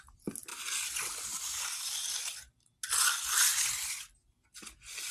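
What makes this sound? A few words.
concrete trowel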